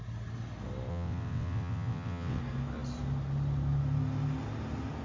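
A low motor hum that rises in pitch about one and a half seconds in, holds for about three seconds, then drops back.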